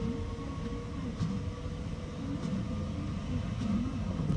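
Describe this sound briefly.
Running sound of an Osaka Monorail 2000 series rubber-tyred straddle monorail train under way, with a steady low rumble and a motor whine rising in pitch as it gathers speed.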